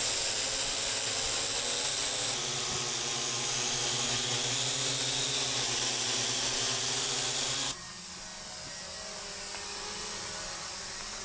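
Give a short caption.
Syma X8 quadcopter's four propellers and motors whining in flight, a buzz of several pitches that waver together as the throttle changes.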